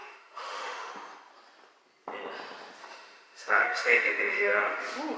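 A man breathing hard, winded from a set of dumbbell presses: two heavy breaths, then a longer, louder voiced exhale ending in "whew" in the second half.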